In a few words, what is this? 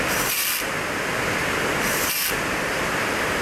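cordless drill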